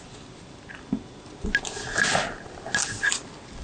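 Fingers pressing a canvas down onto a board coated with wet PVA glue, giving a few short sticky clicks and squishes about a second apart.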